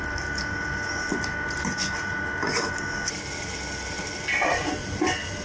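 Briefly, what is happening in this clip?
Cooking in a wok on a stovetop: scattered knocks and scrapes of a spatula and a steel lid against the pan, over a steady hum with faint high steady tones.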